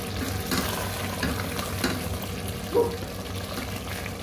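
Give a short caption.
Food sizzling in a pan while a utensil stirs it.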